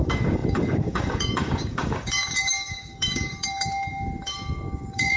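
Homemade tubular wind chime swinging, its hanging tubes struck again and again by the wooden striker disc and ringing with several clear, lingering tones. Through the first two seconds there is a low rumble of wind on the microphone, and the strikes come thick and fast after that.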